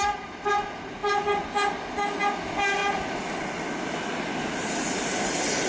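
EP2D electric commuter train sounding a string of short horn toots, about eight in three seconds, then the rushing noise of the train running past on the rails, growing louder toward the end.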